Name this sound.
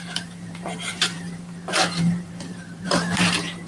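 paper handling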